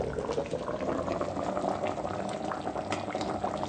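A pot of plantain and potato stew boiling, a steady bubbling with many small pops.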